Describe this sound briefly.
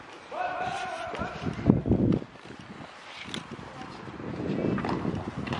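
Voices calling out in the open, with low rumbling bursts of noise on the microphone.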